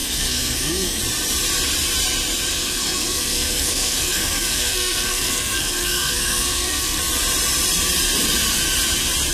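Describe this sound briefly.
Spray dryer running with a steady airy hiss over a faint low rumble, while it draws plain water feed from a bowl before the honey goes in.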